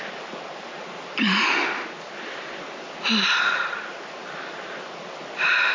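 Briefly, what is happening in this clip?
A woman breathing hard.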